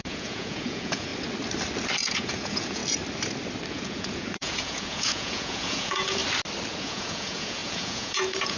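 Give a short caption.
Scattered clinks and knocks of cooking utensils and dishes being handled, some ringing briefly, over a faint steady hiss.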